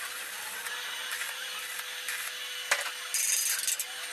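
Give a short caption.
Stick-welding arc crackling and hissing steadily on steel.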